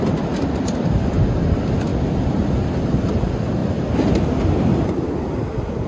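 Wind buffeting the microphone over the steady wash of ocean surf, with a few light clicks.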